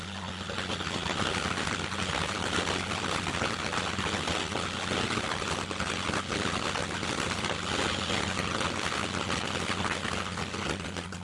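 Ground fountain firework spraying sparks with a dense, steady crackling hiss, which dies away near the end as the fountain burns out. A steady low hum runs underneath.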